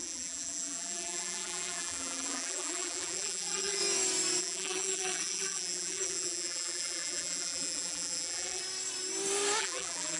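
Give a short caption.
A small 280mm racing quadcopter's brushless motors and oversized propellers buzzing in flight, the pitch and loudness rising and falling as the throttle changes, over a steady high whine.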